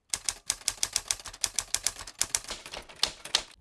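Rapid run of typewriter keystrokes, about six sharp clicks a second, starting just after the beginning and stopping shortly before the end.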